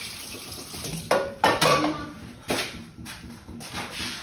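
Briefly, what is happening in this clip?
Pots, pans and dishes clattering as they are handled.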